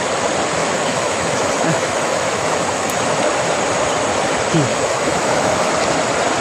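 Steady rushing of a river in flood.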